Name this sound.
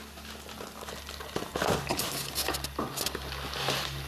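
paper packaging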